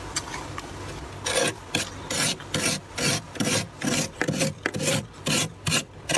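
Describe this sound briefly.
Built-up freezer frost being scraped off the inside of a freezer compartment.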